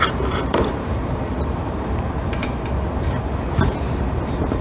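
A few scattered sharp metallic clicks and taps from hand tools and parts being handled on the nuts and studs of the transmission thermostat housing in the engine bay. The loudest click comes just under a second in and another near the end.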